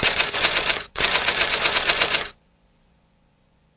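A rapid clatter of sharp clicks, about ten a second, in two runs of about a second each, like fast typing. A faint low hum follows.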